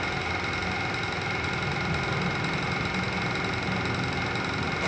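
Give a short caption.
Electric table fan's motor running with a steady hum.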